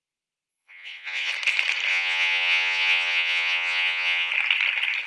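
Audience applause that starts abruptly about half a second in and carries on as dense, steady clapping.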